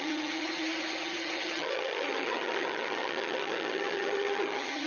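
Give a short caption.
Eurobore magnetic drill running while cutting into metal plate: its motor tone drops in pitch as the cutter bites under load and jumps back up when the feed is eased.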